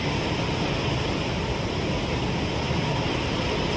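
A steady, loud rushing and rumbling noise with no clear pattern, like air-conditioning or recording hiss in the hall.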